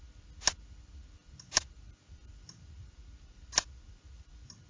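Computer mouse clicks: three sharp clicks, the second about a second after the first and the third two seconds later, with a few fainter clicks between, over a steady low hum of microphone noise.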